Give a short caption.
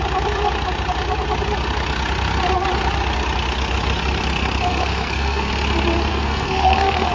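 Tractor diesel engines running, from a Swaraj 744 and a John Deere 5210, both three-cylinder diesels, with a steady fast firing pulse.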